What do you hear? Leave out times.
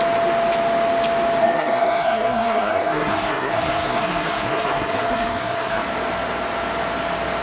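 Tunnel-construction ventilation fan forcing air through a large duct: a loud, steady rushing with a constant whine.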